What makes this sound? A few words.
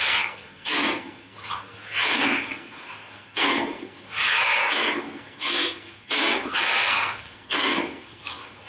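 breathing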